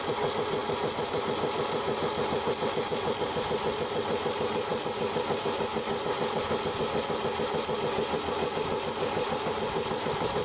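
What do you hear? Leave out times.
Homemade belt-driven piston air compressor running steadily, its pump driven through V-belts and reduction pulleys by a 500 W electric motor, with an even, rapid chugging as it charges its air tank.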